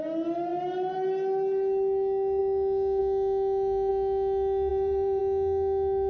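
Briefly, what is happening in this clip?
Fire brigade alarm siren sounding the call-out for the volunteer firefighters.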